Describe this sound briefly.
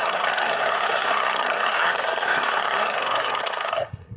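Bicycle's spinning rear-wheel spokes flicking a plastic-bottle noisemaker fixed to the frame, giving a fast, steady buzzing rattle meant to imitate a KTM Duke motorcycle exhaust.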